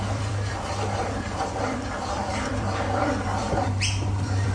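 Wooden spoon stirring sugar syrup heating in a non-stick pot on a gas stove, with small faint scraping and bubbling sounds over a steady low hum. A brief sharp high chirp about four seconds in.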